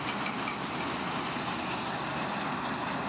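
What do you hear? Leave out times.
Self-propelled combine harvester cutting a rice paddy crop: its engine and threshing machinery run with a loud, steady drone.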